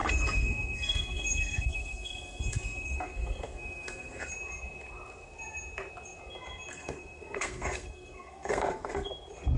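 Light clicks, taps and scrapes as a plastic mat on a length of PVC pipe is slid and seated into the top of a metal highbanker sluice box, with a few louder knocks near the end.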